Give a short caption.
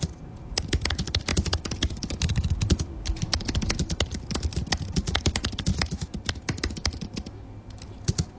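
Typing on a computer keyboard, fast runs of key clicks broken by short pauses.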